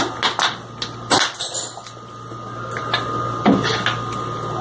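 A plastic cooking-oil bottle handled and tipped over a blender jar to pour: a few sharp plastic clicks and knocks, the loudest about one and a half seconds in, and another knock near the end.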